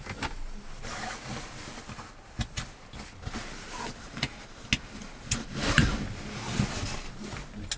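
Nylon fabric of a down jacket and sleeping bag rustling as they are handled, with scattered sharp clicks and knocks, the loudest a little past the middle.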